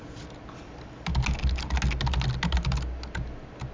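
Typing on a computer keyboard: a quick run of keystrokes starts just over a second in and eases off about three seconds in.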